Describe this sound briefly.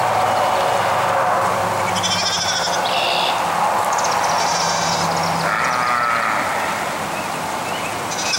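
Sheep and lambs bleating now and then: about six separate calls, some high and thin, some lower.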